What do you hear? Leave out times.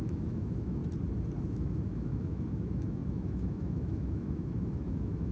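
Steady low rumble of an Airbus A330 airliner, heard from inside the passenger cabin, even and unbroken throughout.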